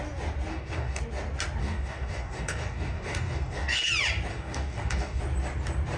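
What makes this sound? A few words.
parakeet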